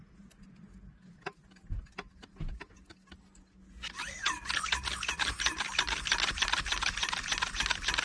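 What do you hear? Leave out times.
Homemade hand air pump built from a car shock absorber, its hose on a bicycle tyre valve. A few light clicks come as the hose is handled.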